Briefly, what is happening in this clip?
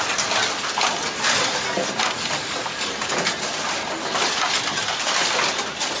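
Bowling-alley pinsetter machinery running: a steady loud clatter of metal parts, belts and pulleys, with frequent short knocks and clacks.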